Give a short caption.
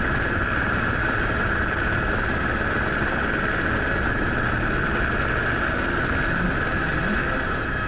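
Helicopter engine and rotor running steadily, heard from inside the cabin with the door open, with a constant high whine over the rotor noise.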